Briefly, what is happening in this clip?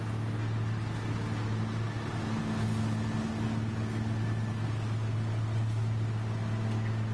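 Heavy diesel engines of a dump truck and asphalt paver running steadily while base-course aggregate is tipped into the paver.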